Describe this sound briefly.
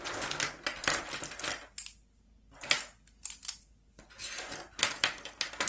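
Plastic ballpoint pens clattering against each other and the tabletop as they are picked through and laid out in rows: repeated bursts of clicks and rattles.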